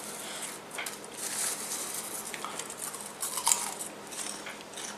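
Popcorn being chewed with irregular crisp crunches, along with rustling of popcorn as a hand rummages in the bowl for another handful.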